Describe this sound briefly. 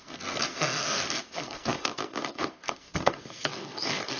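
A styrofoam packing insert scraping and rubbing against the walls of a cardboard box as hands work it loose, in irregular scratchy rustles.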